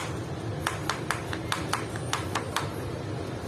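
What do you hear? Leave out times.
Cleaver slicing a peeled cucumber on a plastic cutting board.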